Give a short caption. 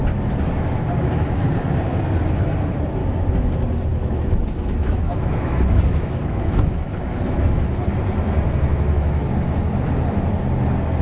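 Ulsterbus Scania Solar single-decker bus heard from on board.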